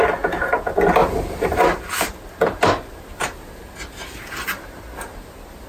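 Handling noise of computer memory being worked on: a run of light clicks and rubbing as RAM sticks are handled at the iMac's open memory compartment, with two sharper clicks about two and three seconds in, then only faint small sounds.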